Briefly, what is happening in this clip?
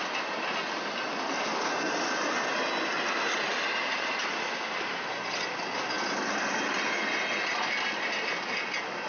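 Double-stack intermodal well cars of a freight train rolling past at steady speed, the wheels clattering over the rail joints and grade crossing in irregular clicks.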